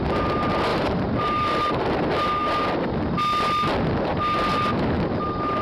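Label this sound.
reversing alarm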